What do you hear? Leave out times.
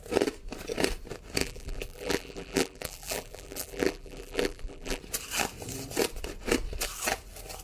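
Crushed hard ice being chewed.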